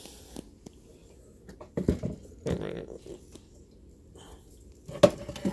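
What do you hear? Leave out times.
Clunks and knocks as a heavy steel valve-amplifier chassis is handled and shifted on a wooden bench, in a few separate bumps.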